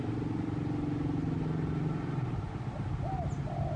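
A steady low engine drone that eases slightly a little past halfway, with a few short faint higher calls near the end.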